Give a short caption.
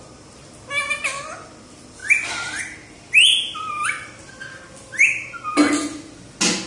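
Rose-ringed parakeet calling.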